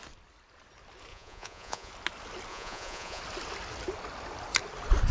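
Small creek running over rocks, a steady rush of water that comes in after a brief silence at the start. A few light ticks are scattered through it, and a low thump comes near the end.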